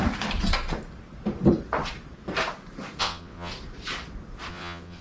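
Soft knocks and handling clicks as a throwing knife is pulled from a wooden log target, then footsteps on a concrete floor, a soft step about every half second.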